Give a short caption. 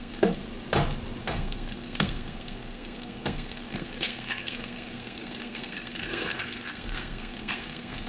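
Fried rice sizzling steadily in a hot wok, with several sharp knocks scattered through as eggs are cracked against the pan and dropped onto the rice.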